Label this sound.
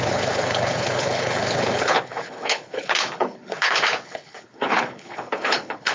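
tractor engine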